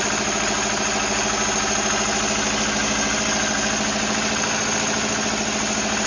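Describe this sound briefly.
Air-cooled twin-cylinder motorcycle engine running steadily at idle while warming up, its helical camshaft set to minimum duration like a standard cam.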